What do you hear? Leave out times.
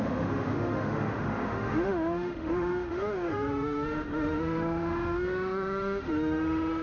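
Kawasaki Ninja motorcycle with an Aitech aftermarket exhaust being ridden hard.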